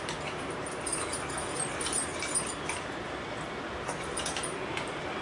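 A metal spoon stirring oil mixed with chilli powder in a small bowl, with faint scattered clinks and scrapes of the spoon against the bowl.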